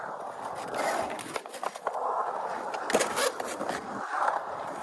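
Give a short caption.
Skateboard wheels rolling fast over a smooth concrete bowl. The rolling noise swells and fades as the boards carve through the transitions, with a few sharp clacks of board on concrete.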